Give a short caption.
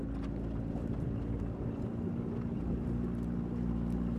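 Small boat's outboard motor running at a steady pitch, with wind buffeting the microphone.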